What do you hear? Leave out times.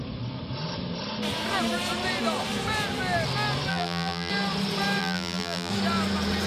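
Racing car engines revving hard on a dirt track, their pitch rising and falling as the cars accelerate and lift off.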